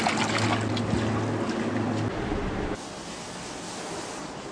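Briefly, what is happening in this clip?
An immersion blender whirring in two short bursts in a large steel bowl of raw eggs, beating them. Later a cabbage wedge is shredded on a mandoline slicer in a quick run of rasping strokes.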